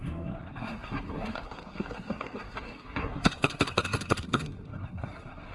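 A player running on sandy ground, with footfalls and gear rattling over a low rumble, and a rapid burst of sharp cracks for about a second near the middle, typical of airsoft gunfire.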